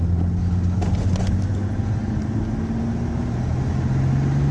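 Nissan Skyline GT-R R33's twin-turbo RB26DETT inline-six running while driving, heard from inside the cabin. It holds a steady low engine note, then rises slowly in pitch from about three and a half seconds in as the car accelerates.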